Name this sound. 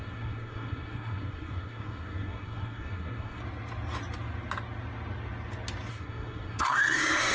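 hand mixer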